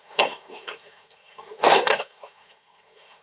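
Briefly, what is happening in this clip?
Irregular thumps, scuffs and rustles of a judoka grappling with a homemade judo throwing dummy on the mats.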